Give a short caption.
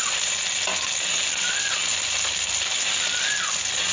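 Stuffed green tomatoes frying in a little oil in a kadhai over a very low flame.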